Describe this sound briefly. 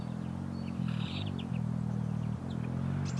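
Many small birds chirping and twittering in a dense chorus.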